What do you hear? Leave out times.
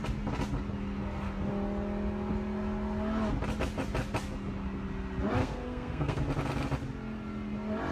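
Lamborghini Huracán LP610-4's V10 engine through a Fi Exhaust valvetronic catback, holding a steady note.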